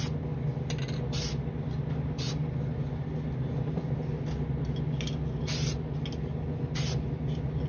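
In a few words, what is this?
spray can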